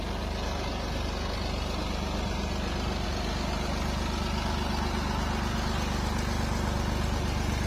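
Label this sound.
tractor engine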